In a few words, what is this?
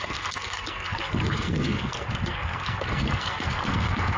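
water splashing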